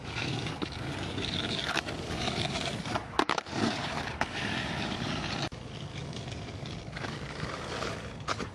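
Skateboard wheels rolling over pavement, a steady rolling noise, with a few sharp clacks; the loudest is about three seconds in.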